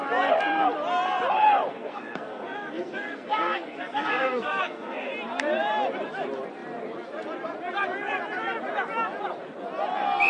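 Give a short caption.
Spectators and players talking and calling out over one another at a football ground.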